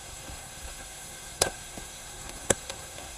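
Plastic clicks and ticks as the locking tabs on the door panel's wiring connectors are pressed in and the parts rocked back and forth. There are two sharp clicks about a second apart near the middle, among fainter ticks and a light rustle.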